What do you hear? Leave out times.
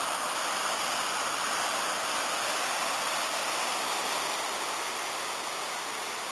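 The Afon Artro in spate after heavy rain.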